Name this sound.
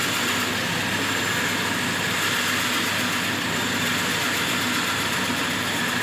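bandsaw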